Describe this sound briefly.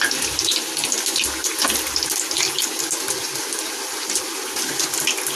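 Samosas deep-frying in hot oil: a steady sizzle dotted with small crackles and pops, with a few sharper metallic clicks as a slotted spoon lifts them out of the pan.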